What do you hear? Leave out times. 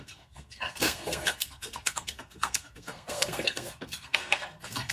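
Close-up eating sounds: slurping flat rice noodles and chewing, with many small clicks and rustles from chopsticks and spoons.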